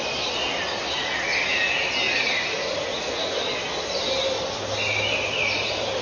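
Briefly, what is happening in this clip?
Nature ambience.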